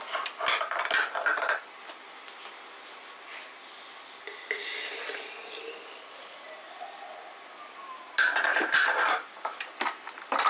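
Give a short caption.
Metal and plastic clinks and knocks as a small espresso machine's filter holder is taken off, handled and locked back in, and a glass jug is set under the spout.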